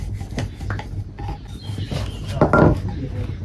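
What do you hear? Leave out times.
Roti dough being patted and rolled on a wooden board with a wooden rolling pin: soft rubbing and patting with scattered wooden knocks and clicks.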